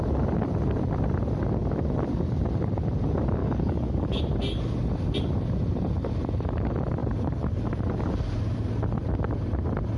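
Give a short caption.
Wind rushing over the microphone of a camera on a moving motorcycle, with the bike's engine and road noise steady underneath.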